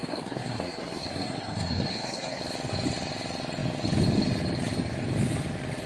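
An engine idling steadily, with a thin high whine held over it. Stronger low rumbles rise over the hum about three and a half seconds in and again near the end.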